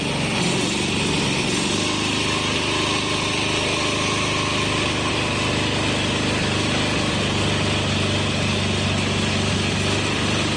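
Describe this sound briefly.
Single-cylinder air-cooled 186FA diesel engine running on filtered waste vegetable oil.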